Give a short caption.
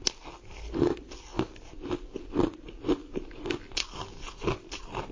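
Close-up crunching and chewing of frozen sweetened purple ice.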